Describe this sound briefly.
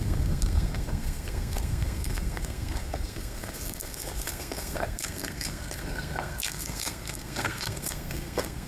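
Close-miked chewing and crunching of a mouthful of sticky rice and fish larb, with many short wet mouth clicks.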